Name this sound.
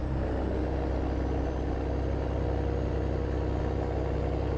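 truck engine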